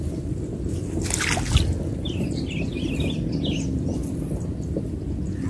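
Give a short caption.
Waterside ambience: a steady low rumble with scattered small clicks and taps.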